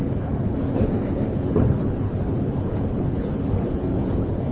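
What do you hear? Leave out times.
Steady background noise of an indoor snooker arena with a faint low hum, and no distinct event standing out.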